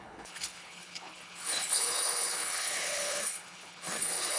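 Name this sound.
drill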